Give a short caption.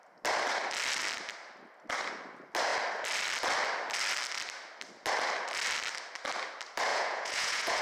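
Phantom Rain of Fire 16-shot, 200-gram firework cake firing.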